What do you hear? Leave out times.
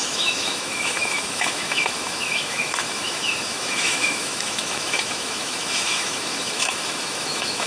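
Knife cutting through a pizza on a thin metal pizza pan, with scattered sharp clicks as the blade taps the pan.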